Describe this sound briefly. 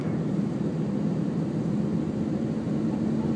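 Diesel engine of a 2000 series tilting train pulling out of the station, heard from inside the car: a steady hum whose pitch rises slowly.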